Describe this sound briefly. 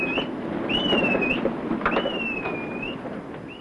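Rope squealing through ship's blocks as a deck crew hauls on a line.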